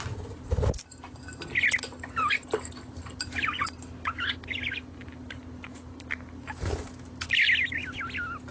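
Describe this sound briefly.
A small white pet bird chirping and warbling in short scattered phrases of high, quickly wavering calls.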